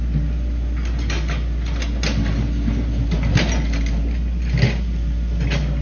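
Excavator diesel engine running steadily with a low rumble, with scattered sharp clicks over it.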